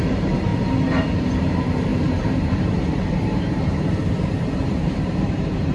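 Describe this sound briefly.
Diesel freight locomotives, including Railfirst's VL class VL360, passing at close range: a steady heavy engine drone over the rumble of wheels on the rails.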